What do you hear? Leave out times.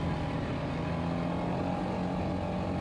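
ATV engine running steadily as the quad rides along a dirt trail.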